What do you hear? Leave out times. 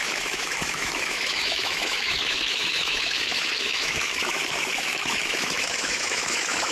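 Water trickling steadily through a dam of stones and sandbags into a shallow pool.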